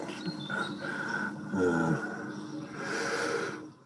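Opening soundtrack of a BBC Scotland documentary, played from a computer over a video call: a dense, noisy mixture with a short falling pitched sound about two seconds in, fading out just before the end.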